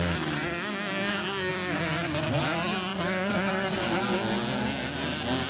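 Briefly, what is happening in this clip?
Several trail and dirt bike engines racing on a motocross track, overlapping as they rev up and down with pitch rising and falling as the riders work the throttle.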